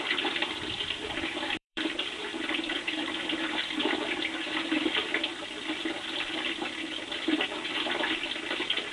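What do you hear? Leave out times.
Steady running and splashing water in a small koi pond, with a few soft low thuds.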